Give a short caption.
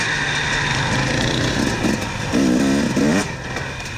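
2017 KTM 250 EXC's two-stroke single-cylinder engine, ridden on a dirt trail, revving up and down over and over as the throttle opens and closes, with brief drops in level when the throttle is shut off.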